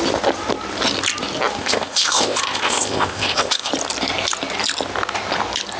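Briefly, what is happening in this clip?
Close-up chewing of soft steamed pig skin: wet mouth clicks, smacking and squelching.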